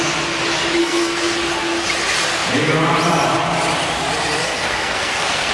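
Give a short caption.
Race announcer talking over an arena PA system, his words blurred by the hall's echo, with a steady wash of background noise underneath.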